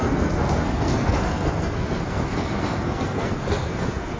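Earthquake shaking: a loud, deep, continuous rumble with clattering and rattling mixed in, easing slightly near the end.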